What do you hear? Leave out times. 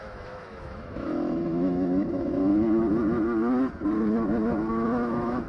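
2001 Honda CR125 two-stroke single-cylinder motocross engine being ridden hard.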